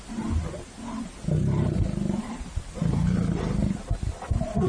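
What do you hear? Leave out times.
Male lions roaring.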